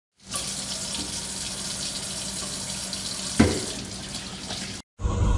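Water running from a single-lever mixer tap into a bathroom sink, faint and steady, with one short louder moment about three and a half seconds in. It stops abruptly just after five seconds.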